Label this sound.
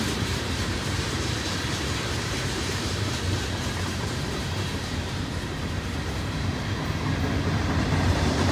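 freight train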